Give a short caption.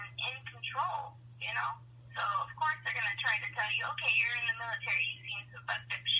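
A person talking steadily over a telephone line, the voice thin and narrow-sounding, with a steady low hum underneath.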